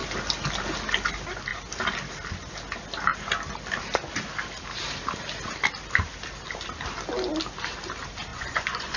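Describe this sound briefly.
An Irish Setter bitch eating soft food from a steel bowl, with quiet, irregular smacking and lapping clicks, and a few small squeaks from her newborn puppies.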